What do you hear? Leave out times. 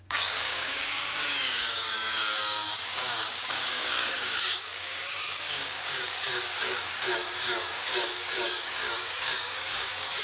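Electric power tool working a piece of tamarind wood, running continuously with its pitch wavering up and down as the load changes, over a steady low hum.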